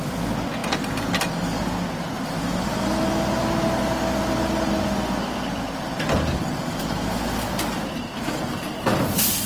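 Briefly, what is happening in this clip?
Mack LE garbage truck's diesel engine revving up to drive the hydraulics as the front-loader arms lift the Heil carry can over the cab to dump it into the body and lower it again, with a hydraulic whine rising and falling.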